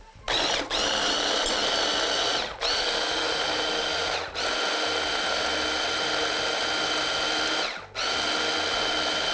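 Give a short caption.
Electric hand blender motor driving a chopper-bowl attachment, blending a moist vegetable and avocado mixture. It runs in pulses.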